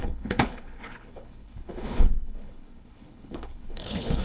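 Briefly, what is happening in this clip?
A wooden drawer pulled open and hands rummaging through CDs and papers inside it: a run of separate knocks and plastic clicks.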